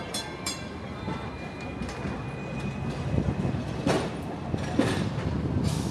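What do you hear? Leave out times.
Hong Kong double-decker tram running on its street rails, heard from on board.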